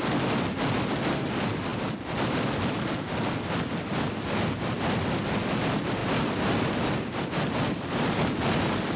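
Rendered battlefield ambience: a dense, steady wash of overlapping gunfire and explosions with no sound standing out. It is one battlefield recording repeated many times around a ring at the same distance, so every copy plays at the same volume and the mix sounds flat, without depth.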